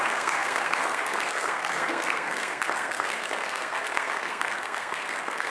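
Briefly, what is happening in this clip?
Audience applauding.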